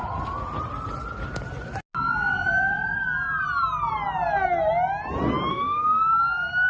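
Several emergency vehicle sirens wailing at once, each sweeping slowly up and down in pitch and overlapping out of step. The sound cuts out for an instant about one and a half seconds in.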